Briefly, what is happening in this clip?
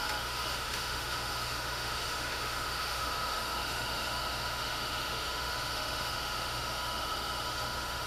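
Small handheld electric dryer blowing steadily over wet ink on a card, a steady motor hum with a high whine.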